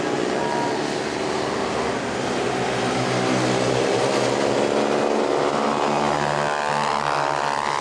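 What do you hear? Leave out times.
Several small ATV quad engines racing, revving and gliding up and down in pitch as the quads go through the corner. The sound is loudest as they pass close.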